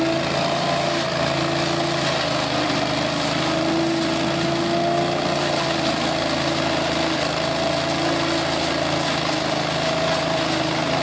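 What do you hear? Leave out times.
Billy Goat DL1801VE truck-mounted debris loader running steadily. Its 18 hp engine drones under a rushing of air and leaves being sucked up the intake hose, with a whine whose pitch wavers slightly.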